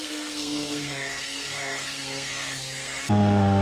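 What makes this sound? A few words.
chainsaw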